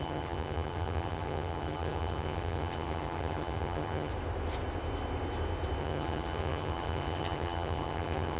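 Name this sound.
freight train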